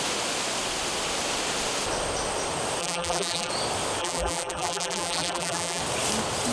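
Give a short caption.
Steady outdoor ambience in tropical bush: an even hiss.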